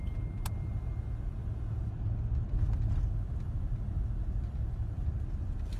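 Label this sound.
car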